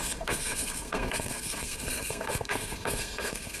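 Chalk writing on a blackboard: a string of short taps and scratches as words are chalked up.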